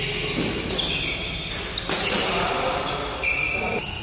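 Doubles badminton rally: rackets strike the shuttlecock with sharp hits about a second in and again about two seconds in, among short squeaks of shoes on the court floor.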